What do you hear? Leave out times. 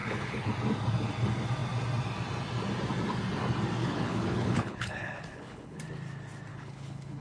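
A drain jetter's engine runs steadily while high-pressure water hisses from the jetting hose working down a blocked interceptor drain, with a few sharp knocks from the hose.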